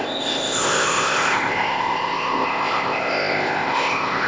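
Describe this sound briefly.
R68 subway train's steel wheels squealing against the rails on a tight tunnel curve over steady rumbling wheel and track noise.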